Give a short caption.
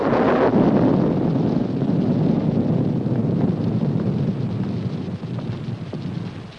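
Thunder.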